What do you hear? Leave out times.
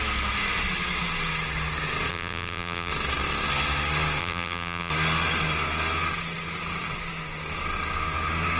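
Go-kart engine heard from on board while racing, its revs climbing and dropping again and again, falling for each corner and rising along the straights.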